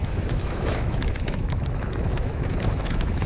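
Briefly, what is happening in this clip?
Wind buffeting the microphone of a downhill mountain bike camera, a steady loud rumble. Frequent small clicks and knocks from the bike running over rough trail sound through it.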